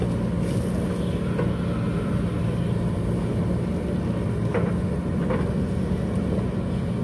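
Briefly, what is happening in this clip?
JCB 3DX backhoe loader's diesel engine running steadily under working load while the backhoe digs, with a few sharp knocks.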